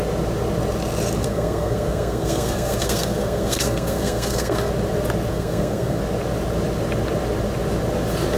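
A steady low background hum, with a few faint rustles and clicks as a sneaker and its paper stuffing are handled.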